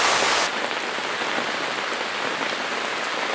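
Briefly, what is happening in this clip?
Heavy rain falling steadily, heard from under a tent canopy. Its sound changes abruptly a few times as the shots change.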